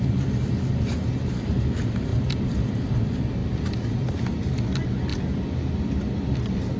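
Steady low rumble inside an airliner cabin as the jet rolls along the ground, with occasional faint clicks and rattles.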